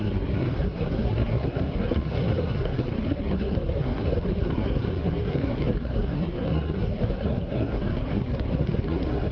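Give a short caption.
Steady wind rush over the microphone of a camera on a motorcycle riding at road speed, with the motorcycle's engine running beneath it.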